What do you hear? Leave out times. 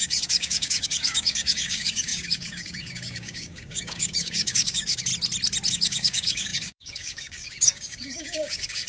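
Olive-backed sunbird singing: a near-continuous stream of rapid, high-pitched twittering trills and chatter, broken by a few short pauses.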